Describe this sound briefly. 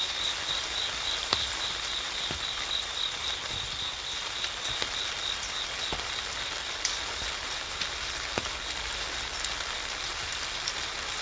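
Steady rain falling on wet paving, with scattered drops tapping sharply on an umbrella overhead.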